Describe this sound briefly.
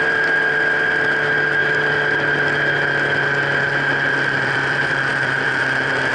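A vehicle running steadily, heard from a camera mounted on its frame: a constant high whine over a low hum, with middle tones that slowly drift in pitch.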